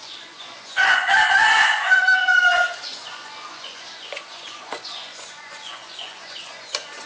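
A rooster crows once, about a second in, a loud call of about two seconds that drops slightly in pitch at its end. Faint chirping and a few light knocks go on behind it.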